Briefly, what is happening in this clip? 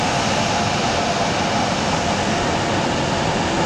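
Berlin U-Bahn train running past on elevated tracks: a steady, unbroken noise of wheels on rails and the moving cars.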